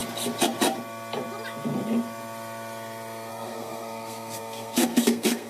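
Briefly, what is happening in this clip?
Makita 18V cordless impact driver driving screws into wood in several short bursts, over a steady hum made of several even tones.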